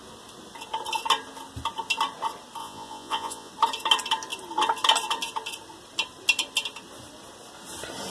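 Wooden stick stirring softening beeswax in a tin can set in a water-filled cast iron pan, making an irregular run of light taps and clinks as it knocks against the can's metal sides.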